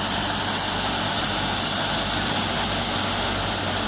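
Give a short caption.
Kubota MU5501 tractor's four-cylinder diesel engine running steadily under load, powering a Punni multi-crop thresher through its PTO. The thresher adds its own whirring and rushing over a deep, even hum.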